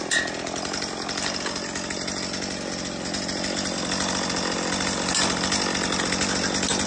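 Chainsaw idling steadily beside a tree-felling jack, slowly growing a little louder, with three sharp clicks as the jack handle is worked.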